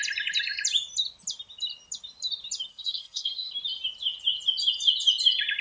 Coswig (Anhalt), Deutschland - Kliekener Aue - Vogelstimmen
Die Kliekener Aue ist ein Naturschutzgebiet in der Elbaue nahe Wittenberg - Seen, Feuchtgebiete, Wiesen, Erlenbruchwald. Man hört den Gesang einer Nachtigal und immer wieder den gleichmäßigen Ruf eines Zilpzalps.
Sachsen-Anhalt, Deutschland, 29 April 2022, 17:20